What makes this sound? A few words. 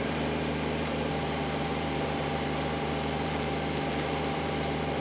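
wood chipper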